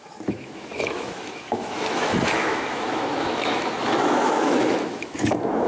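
A wooden sloped hitting platform being dragged and turned on artificial turf: a scraping rumble that builds and is loudest about four to five seconds in, with several knocks along the way.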